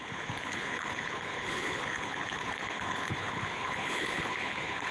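Outdoor wind and light rain, a steady even hiss with scattered faint ticks.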